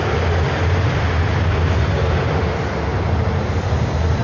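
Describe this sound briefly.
Railway station hall ambience: a steady low rumble with an even wash of background noise.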